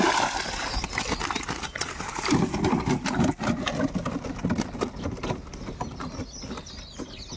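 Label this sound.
water splashing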